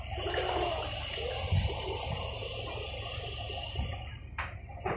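Floodwater rushing and churning close to the microphone, starting abruptly and stopping after about four seconds, followed by a few short splashes near the end.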